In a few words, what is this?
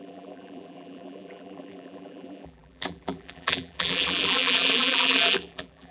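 drill press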